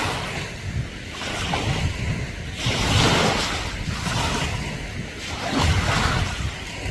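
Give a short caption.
Choppy sea water lapping and splashing.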